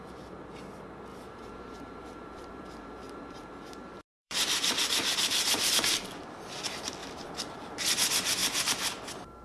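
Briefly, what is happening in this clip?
Cloth rubbed briskly back and forth over a walnut plaque with brass inlays, wiping on finish.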